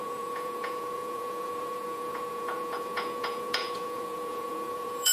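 A small metal tool tapping lightly on a steel workpiece in a milling-machine vise, about seven soft ticks, then one sharper strike near the end that rings briefly like a bell. The tapping nudges the plate into line at a 45-degree angle. A steady two-pitch hum sounds underneath.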